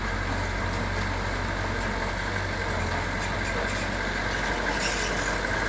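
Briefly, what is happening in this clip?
Heavy diesel engine of earthmoving equipment running steadily, a continuous low drone with a steady higher whine over it.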